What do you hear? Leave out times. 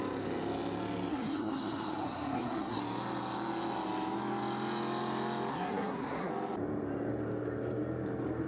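Supercharged, alcohol-fuelled displacement race boat engines running hard as several boats race past.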